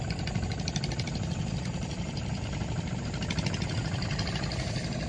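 Small boat engine running steadily at low speed: an even, low drone with a fast regular pulsing.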